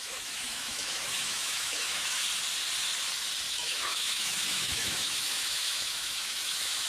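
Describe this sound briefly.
Food frying in oil in a pan: a steady sizzle, with scattered clicks of a utensil stirring.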